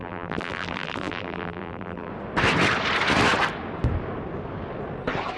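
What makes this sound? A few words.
explosion sound effect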